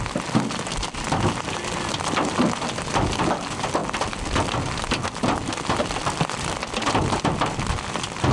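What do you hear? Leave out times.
Hail and rain pelting down, a dense, continuous patter of small hits.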